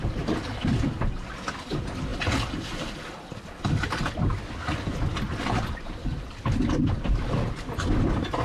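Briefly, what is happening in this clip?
Water lapping and knocking irregularly against the hull of a small boat, with wind buffeting the microphone.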